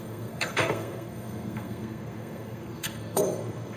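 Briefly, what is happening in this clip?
Socket ratchet wrench clicking in irregular strokes while the mounting bolts of a worn bearing's housing are worked loose.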